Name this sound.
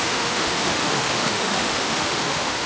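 stream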